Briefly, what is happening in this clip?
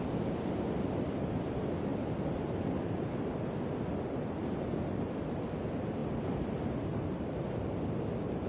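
Sea surf breaking and washing up a sandy beach, a steady rushing noise with wind buffeting the microphone.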